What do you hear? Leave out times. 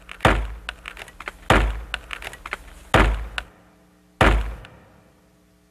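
Axe chopping into wood: heavy, irregular blows with lighter knocks in between.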